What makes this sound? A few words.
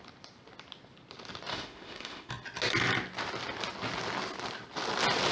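plastic bag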